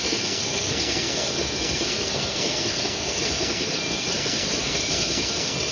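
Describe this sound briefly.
Freight train of tank cars rolling past close by: a steady rumble and clatter of steel wheels on the rails, with a faint thin high squeal above it.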